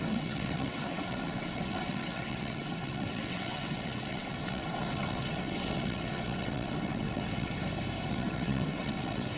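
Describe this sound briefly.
A boat engine running steadily at an even pitch.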